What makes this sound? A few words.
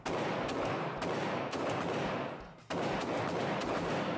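pistol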